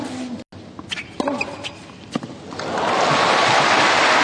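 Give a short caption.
Tennis rally.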